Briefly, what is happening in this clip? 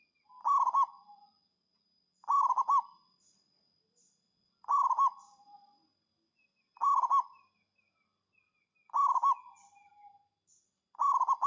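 Zebra dove (perkutut) cooing.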